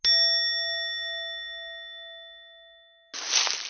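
A single bell-like chime, a ding, is struck once and rings out, fading away over about three seconds. Near the end a rustling, crackling noise starts.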